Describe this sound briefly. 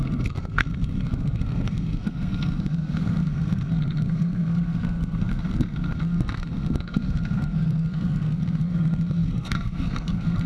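Steady, muffled rumble of a mountain bike rolling over a dirt trail, tyre and wind noise picked up close to the front wheel, with a few sharp clicks and knocks from the bike over bumps.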